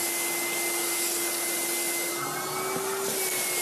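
Vacuum cleaner running steadily, a motor whine over rushing air. Its pitch lifts slightly for about a second past the middle, with two faint knocks.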